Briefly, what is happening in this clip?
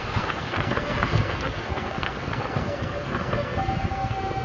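Wind buffeting the microphone and road noise from a Honda motor scooter riding through light traffic.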